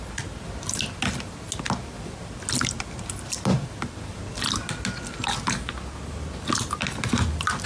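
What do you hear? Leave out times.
Hands pressing and poking clear slime in a plastic tub.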